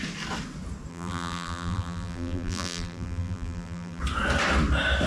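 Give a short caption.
Someone handling small hardware at a workbench: a few light knocks and a brief rustle.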